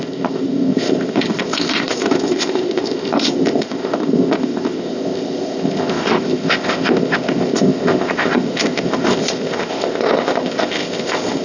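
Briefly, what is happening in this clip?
Objects being handled and moved about in a car's rear cargo area: irregular clicks, clinks and knocks, a few of them louder.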